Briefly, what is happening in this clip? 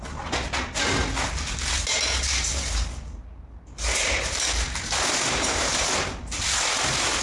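Irregular knocks, clinks and scraping from tiling tools and a metal strip being handled.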